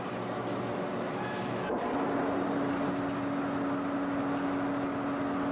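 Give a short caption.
Laimet 120 circular sawmill blade running and sawing through logs, a loud continuous rasp of the cut.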